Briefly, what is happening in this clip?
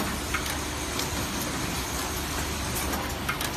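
Semi-automatic French power plug riveting machine (WL-880) running: many sharp clicks and clacks from its pneumatic cylinders and tooling over a steady machine din.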